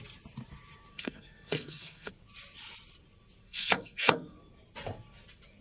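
Scattered metal clicks and knocks with brief scraping, from parts and tools being handled while the cover plate of a dump truck's hydraulic tipping control valve is worked loose; the two loudest knocks come a little past halfway.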